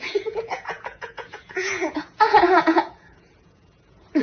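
A toddler's high-pitched babbling and whining, a string of short cries that swell into a louder, wavering wail about two and a half seconds in, then fall quiet.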